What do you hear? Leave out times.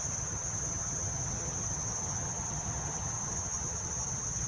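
Steady, high-pitched drone of a background insect chorus: two even, unbroken high tones with no pauses or pulses.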